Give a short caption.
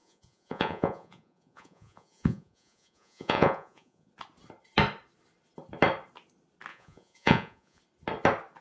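Wooden rolling pin rolling out pastry dough on a hard worktop: a run of separate knocks and thuds as the pin is set down and pushed over the dough.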